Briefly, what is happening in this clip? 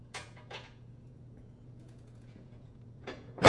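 Light metal clicks and clinks as the retaining pins are pulled and the support arms are unhooked from a Craftsman riding mower's deck.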